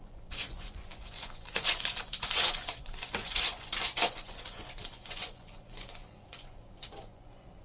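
Foil trading-card pack wrapper being torn open and crinkled by hand: a run of crackling rips and crumples, densest in the first half, thinning to a few fainter crinkles toward the end.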